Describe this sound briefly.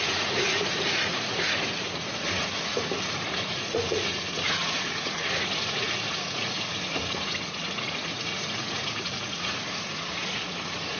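Minced meat and potato chunks sizzling in a pot with a little added water, stirred with a wooden spoon, with a few knocks of the spoon against the pot.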